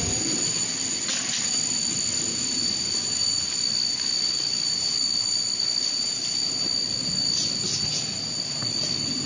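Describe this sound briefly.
Insects calling in a steady, unbroken chorus at two high pitches, with a few faint clicks.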